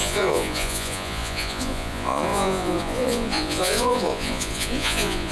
Berlin, Cafe Kotti
cafe kotti, at zentrum kreuzberg, 1 floor above street level, sunday ambience
Berlin, Deutschland, 9 October, 13:00